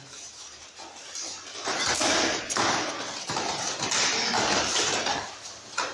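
Karate sparring on foam mats: from about one and a half seconds in comes a run of quick scuffs, stamps and thuds from bare feet and strikes.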